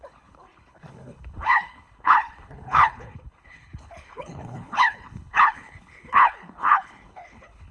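Dog barking in short, high-pitched play barks: three quick barks about one and a half seconds in, a pause, then four more.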